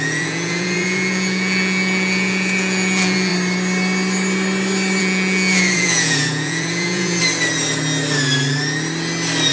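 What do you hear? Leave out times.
Centrifugal juicer motor running with a loud whine as celery stalks are pushed down the feed chute.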